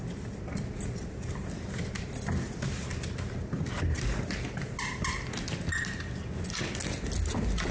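Two dogs playing tug-of-war with a plush toy on a hardwood floor: claws clicking and scuffling, with a couple of brief high squeaks about four and a half and five and a half seconds in.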